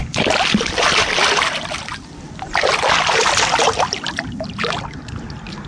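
Shallow water splashing and sloshing in two short bouts as a small blue catfish is let go by hand and swims off.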